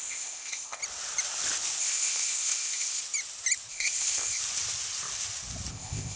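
A rat terrier pushing through a clump of dry ornamental grass, the grass rustling, with a few short high-pitched squeaks, the loudest three close together about three and a half seconds in.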